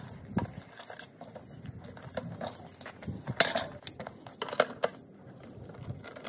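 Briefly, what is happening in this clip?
Irregular metallic clicks and clinks as the wheel of a BMX bike is taken off and handled.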